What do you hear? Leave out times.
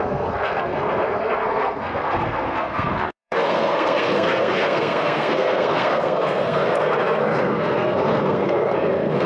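Briefly an AH-64 Apache helicopter's rotor thudding.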